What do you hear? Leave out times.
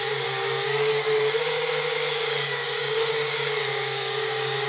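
FPV freestyle quadcopter's brushless motors and propellers whining steadily, heard through its onboard camera, the pitch stepping up and back down slightly with throttle changes.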